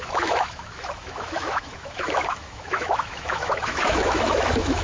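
Water sloshing and splashing in short, irregular splashes around a swimming sea otter. About four seconds in it gives way to shallow water lapping at a rocky shore, with a low wind rumble on the microphone.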